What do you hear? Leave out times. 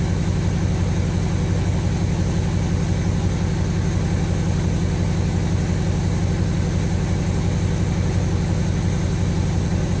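An engine idling steadily, running to charge the tractor's battery.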